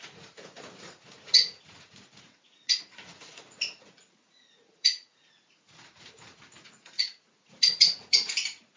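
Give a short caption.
Fischer's lovebirds calling in short, high-pitched chirps that come in irregular clusters, with wings flapping as some of the flock flies between perches.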